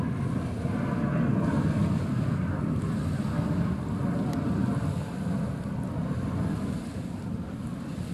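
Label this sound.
jetboat engine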